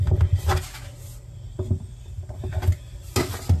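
Metal bench scraper pressed down through a round of soft bread dough and knocking against the countertop: a few dull knocks in the first second, then two sharp taps close together near the end.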